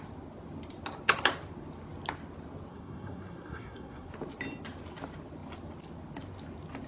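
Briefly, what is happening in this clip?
Wooden spoon and chopsticks clinking and scraping against a ceramic bowl as curry rice is stirred and mixed.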